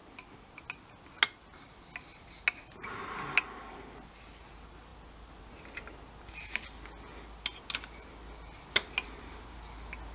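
Sharp metallic clicks and taps of a T-handle socket wrench being fitted to and turned on the cylinder-head nuts of a Honda XL100 single-cylinder engine, several separate clicks a second or more apart, with a short scrape of metal on metal about two and a half seconds in.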